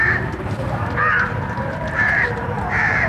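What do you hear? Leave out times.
Crows cawing over and over.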